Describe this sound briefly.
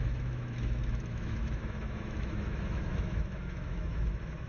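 Massey Ferguson 1102 (Eicher 3105) tractor engine running steadily under way, heard from inside the cab.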